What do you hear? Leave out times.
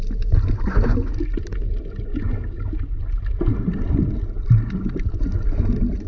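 Muffled sloshing and gurgling of water recorded by a camera held underwater, swelling and easing in irregular surges, with a few scattered sharp clicks.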